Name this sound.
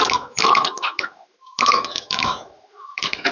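footsteps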